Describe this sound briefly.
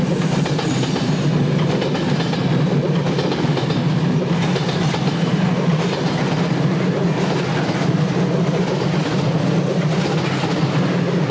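ÖBB Euronight passenger train hauled by an electric locomotive, its wheels clattering over bolted, unwelded rail joints in a continuous clickety-clack.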